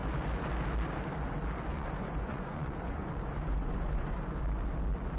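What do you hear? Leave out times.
Wind buffeting an action camera's microphone while riding: a steady low rumble with hiss over it.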